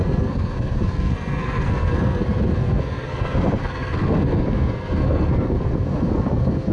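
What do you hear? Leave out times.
Boat's motor running with a steady drone, with wind rumbling on the microphone.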